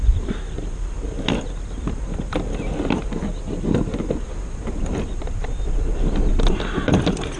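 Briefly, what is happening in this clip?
Irregular metallic clinks and rattles, with scattered knocks, of a metal chain fish stringer being handled as a crappie is clipped onto it.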